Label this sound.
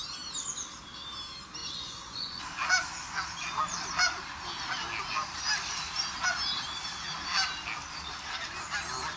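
goose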